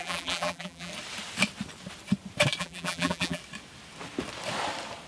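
A stick scraping and knocking against the coal-heaped lid of a cast-iron Dutch oven, in a few short clusters of scratchy clicks. A soft hiss follows about four seconds in.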